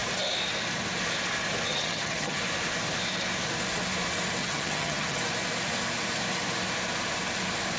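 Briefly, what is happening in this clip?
Chevrolet Silverado 1500's engine idling steadily, heard from under the truck.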